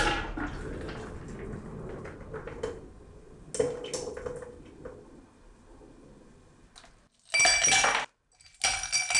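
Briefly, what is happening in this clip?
Ice cubes dropped into a tall drinking glass in four clinking bursts of ice on glass.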